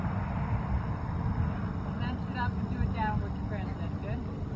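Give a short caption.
Low, steady wind rumble on the microphone, with faint distant voices a few times.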